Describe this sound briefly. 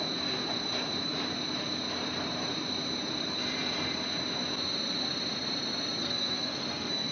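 Straight line wire drawing machine running: steady mechanical noise of wire being drawn over guide rollers and the capstan drum.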